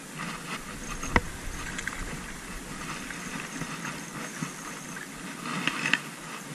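A small largemouth bass splashing at the surface as it is reeled in on a spinning reel, with scattered clicks and knocks, the sharpest about one and a half seconds in, and a burst of splashing near the end.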